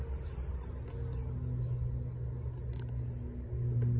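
A steady low motor hum, like an engine running, that grows louder near the end.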